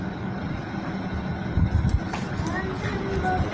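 A steady low rumble of background noise, with a couple of dull thumps about one and a half seconds in and faint voices starting near the end.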